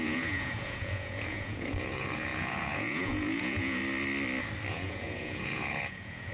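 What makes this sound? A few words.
dirt bike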